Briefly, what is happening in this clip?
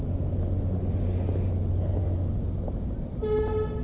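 Steady low rumble.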